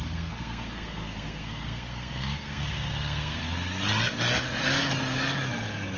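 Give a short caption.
Engine of a 4x4 trial buggy working under load on a climb, revs wavering.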